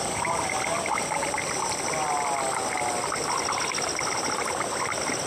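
Outdoor evening ambience: insects trill steadily at two high pitches while frogs call in short, repeated croaks, with a few longer falling calls near the middle.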